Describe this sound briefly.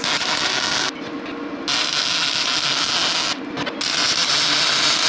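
MIG welding arc on steel square tubing: a steady hiss that stops and restarts several times in short breaks between weld runs.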